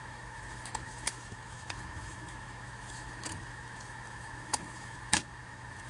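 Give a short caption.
Scattered light clicks and ticks from fingers, fingernails and a thin clear plastic strip as cotton threads are lifted and wrapped into a friendship bracelet, about a dozen in all.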